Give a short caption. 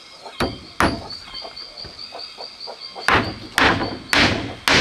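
A hammer driving nails into wooden slats.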